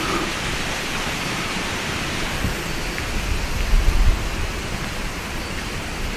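Steady, even outdoor background hiss with no clear tones, and a brief low rumble about four seconds in.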